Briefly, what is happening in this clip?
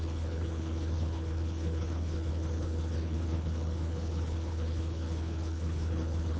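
The Cessna 152's Lycoming O-235 four-cylinder engine and propeller drone steadily in the climb, heard from inside the cockpit. A strong low hum with a few steady higher tones holds at an even level throughout.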